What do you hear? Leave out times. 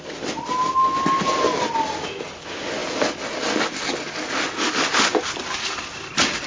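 A new Adidas Dame 6 basketball shoe being handled and its packing taken out.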